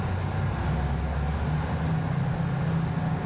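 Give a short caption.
Mercedes-Benz O405G articulated bus's diesel engine running as the bus drives, heard from inside the passenger cabin along with road noise.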